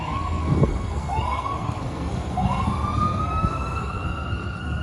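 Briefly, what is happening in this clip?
Fire engine's engine running low as the truck pulls out.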